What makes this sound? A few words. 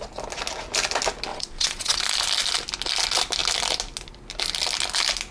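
foil bag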